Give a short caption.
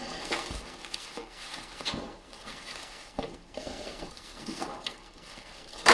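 Unpacking noise: a clear plastic bag crinkling and rustling as it is pulled off.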